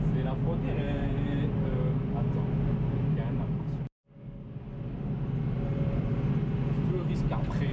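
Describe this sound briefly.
Valtra tractor's diesel engine working steadily under load while mowing with a front-mounted mower, heard from inside the cab as a loud, even drone.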